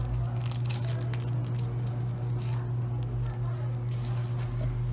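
Plastic packaging being handled, crinkled and torn by hand, with scattered rustles and small clicks, thickest in the first few seconds. A steady low hum runs underneath.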